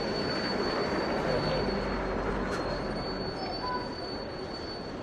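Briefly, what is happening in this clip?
Road traffic on a busy street: passing jeepneys and other vehicles, their engine and tyre noise swelling as they go by. A high thin whine comes and goes.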